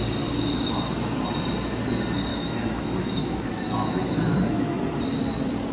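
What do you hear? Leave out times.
Train noise on a station platform.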